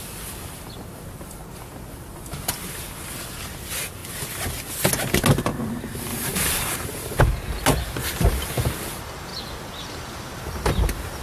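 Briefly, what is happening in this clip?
Sharp clicks and knocks inside a parked car as the passenger door is opened and someone gets out.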